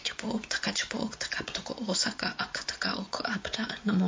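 A voice rapidly vocalising 'light language': a fast stream of short, non-word syllables, partly whispered, broken up by many quick clicks of the tongue and lips.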